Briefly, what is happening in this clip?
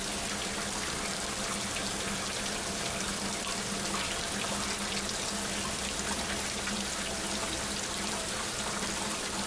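River rapids.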